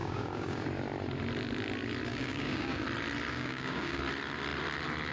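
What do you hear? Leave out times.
Several supermoto racing motorcycles at full race pace, their engines revving hard, the pitch sweeping up and down as they accelerate, shift and go past.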